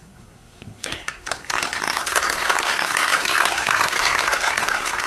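Audience applauding: a few scattered claps about half a second in, building within a second into steady applause.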